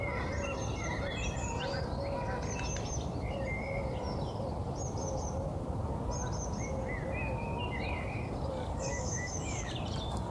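Songbirds chirping and trilling, with short high calls repeated often. Under them runs a low steady outdoor rumble and a faint wavering hum.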